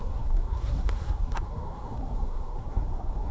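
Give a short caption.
Wind buffeting the microphone while riding an e-bike, a loud steady low rumble, with a few light clicks along the way.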